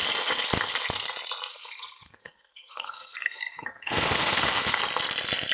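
Garlic cloves sizzling in hot oil in a stainless steel pot: a loud sizzle the moment they go in, fading over about three seconds, then swelling again about four seconds in.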